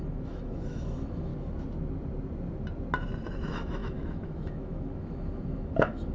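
Parts of a Bausch & Lomb Stereozoom 7 microscope clicking and clinking as they are handled and set back into the mount: a sharp click about a third of the way in, a short run of light rattles after it, and a knock near the end.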